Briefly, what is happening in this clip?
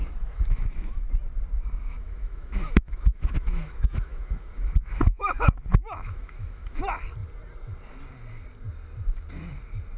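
A person splashing and sloshing through a wet foam pit, with a steady low rumble and sharp knocks from wind and handling on the camera's microphone.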